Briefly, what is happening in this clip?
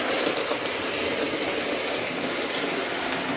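Hornby West Country class model steam locomotive running round the layout track, a steady motor and wheel noise that grows louder and softer as it goes round the loop.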